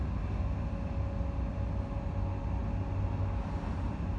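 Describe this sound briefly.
Light-rail tram heard from inside the passenger car while running between stops: a steady rumble of the wheels on the track with a faint steady hum.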